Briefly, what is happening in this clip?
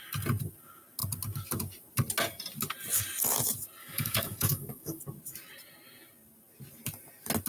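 Typing on a computer keyboard: an irregular clatter of key clicks in quick runs.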